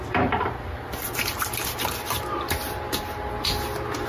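Aftershave splash bottle being handled and opened, with hands working the splash: a sharp click about a third of a second in, then faint rustling and small clicks, and another click near the end.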